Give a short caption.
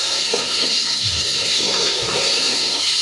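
Butter sizzling as it melts on a hot flat griddle pan (tawa): a steady frying hiss, with a few light scrapes of a wooden spatula spreading it over the pan.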